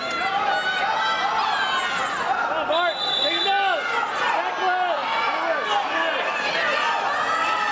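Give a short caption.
Crowd of spectators and coaches in a gym, many voices shouting and talking over one another.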